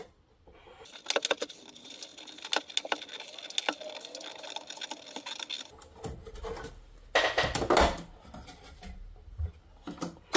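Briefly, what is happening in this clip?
Wood being handled and worked by hand.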